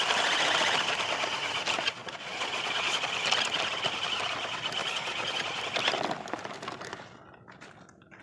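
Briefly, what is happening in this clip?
Small electric motor and plastic gearbox of a battery-powered toy tractor whining steadily as it drives through sand pulling a loaded trailer.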